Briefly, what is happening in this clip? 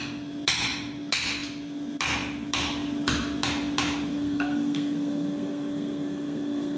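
Blacksmith's hand hammer striking red-hot iron on a small anvil to forge an axe head.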